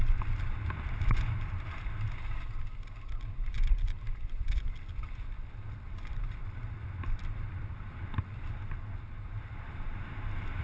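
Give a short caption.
Enduro mountain bike descending a dirt singletrack at speed: wind rumbling on the microphone and tyres rolling over dirt.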